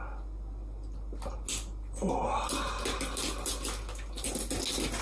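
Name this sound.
beans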